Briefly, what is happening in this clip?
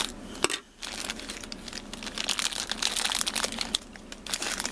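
Thin clear plastic bag crinkling and rustling as small plastic toy pieces are handled inside it and taken out.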